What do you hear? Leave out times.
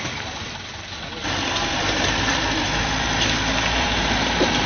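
Light truck's diesel engine running as it crawls over a rough, rocky dirt track, a steady low drone.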